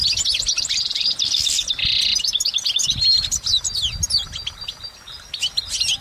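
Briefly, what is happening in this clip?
European goldfinch singing: long runs of rapid, twittering trills and chirps, broken by short pauses several times.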